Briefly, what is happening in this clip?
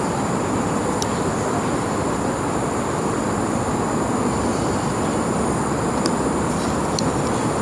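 A steady chorus of insects with a continuous high-pitched shrill drone.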